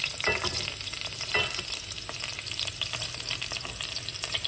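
Grated cauliflower rice sizzling as it is tipped from a glass bowl into hot oil in an aluminium pot, with the scrape and small clicks of a spatula pushing it out of the bowl. One sharp clink about one and a half seconds in.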